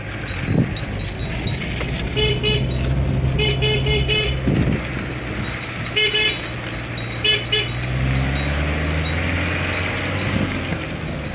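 A motor vehicle's engine running steadily on the move, with several short horn toots in the first two-thirds. The engine's pitch rises later on as it speeds up.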